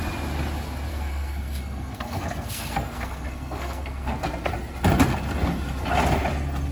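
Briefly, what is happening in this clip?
Side-loader garbage truck with a natural-gas engine at the curb: the engine runs steadily while the automated arm lifts and tips recycling carts, with repeated sharp bangs and clattering as the cans hit the stops and the recyclables spill into the hopper.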